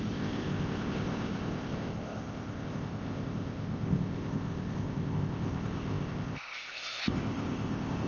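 Car engine idling steadily, a constant low hum. About six and a half seconds in, the hum briefly cuts out and a short high hiss takes its place.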